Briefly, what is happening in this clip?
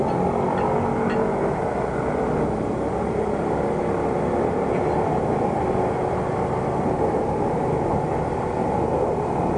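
Motorcycle engine running while riding, its pitch wavering up and down with the throttle, over steady road and wind noise.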